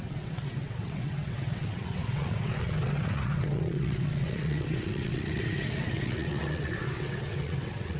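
A motor vehicle's engine passing by: the sound swells to its loudest about three to four seconds in, its pitch falling as it passes, then eases off.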